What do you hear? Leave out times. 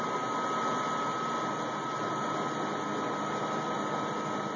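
Helicopter in flight, heard from on board: steady engine and rotor noise with a constant high whine over it.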